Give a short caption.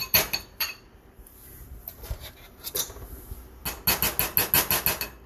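Wire potato masher clanking against a metal pot while mashing potatoes, in short groups of sharp metal strikes.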